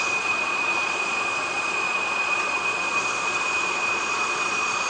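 Dental suction running steadily, a constant hiss with a high whistle, as the suction tip in the patient's mouth draws off the irrigating solution from the root canals.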